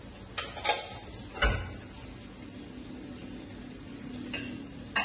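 Metal utensils clinking and knocking against a pot of dal while it is stirred: several sharp clinks, the loudest about a second in.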